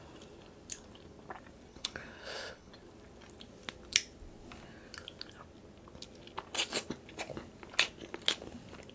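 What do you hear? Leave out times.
Close-miked chewing of a hard-boiled egg.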